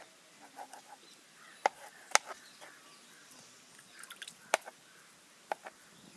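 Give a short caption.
Two kitchen knives chopping mushrooms on a plastic cutting board.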